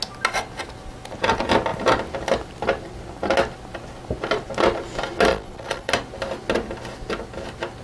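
Irregular light clicks and knocks of a 2.5-inch SSD being handled and fitted into the metal drive mount of a PC case.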